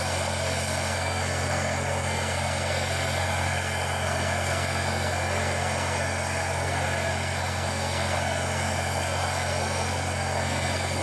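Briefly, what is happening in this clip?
Handheld gas torch burning steadily, a constant low rumble with hiss over it.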